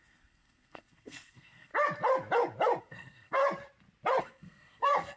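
Search and rescue dog barking from about two seconds in, seven barks in all: a quick run of four, then three more at slower, even intervals. This is the dog's bark alert, signalling a hidden victim it has found in the rubble.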